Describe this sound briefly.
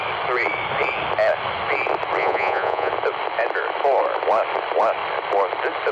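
Handheld 2 m FM transceiver's speaker receiving a distant repeater after the call is unkeyed.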